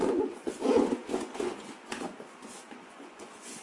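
Packaging being handled in an open cardboard box: irregular rustling and light knocks as foam inserts and a plastic sheet are lifted out, louder about a second in.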